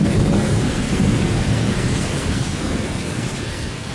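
A low rumble over a steady hiss, slowly fading, much like rolling thunder with rain.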